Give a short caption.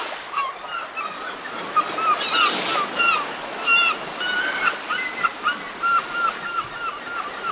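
Sea waves washing on a shore with birds calling over them.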